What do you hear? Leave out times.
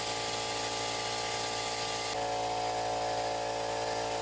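Compressed air blown through a rusted steel mini bike gas tank to drive out rinse water.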